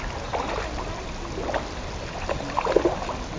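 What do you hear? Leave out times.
A hooked salmon trout splashing at the surface of the pond as it is played on the rod: several short splashes.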